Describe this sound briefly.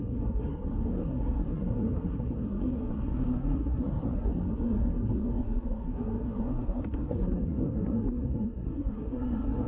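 Loud, steady wind rumble on the microphone of a camera mounted on a road bike travelling at about 25 mph, mixed with road noise.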